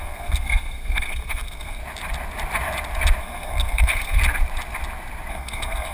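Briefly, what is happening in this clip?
Mountain bike rolling fast down a dirt singletrack, heard from a helmet-mounted camera: a steady rush of wind and tyre rumble.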